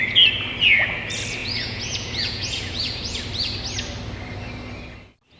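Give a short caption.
Small birds chirping in repeated clusters of quick, high notes.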